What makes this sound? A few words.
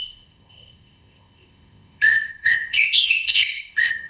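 thrush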